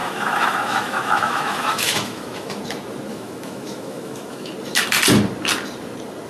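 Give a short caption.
Ragdoll kittens at play: scattered short scratchy rustles and light knocks from claws and paws on a rope-wrapped scratching post and rug.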